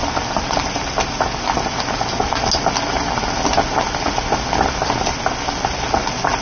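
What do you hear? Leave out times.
A braising liquid of soy sauce, vinegar and water simmering faintly in a pot around a whole chicken: an irregular patter of small bubbles popping.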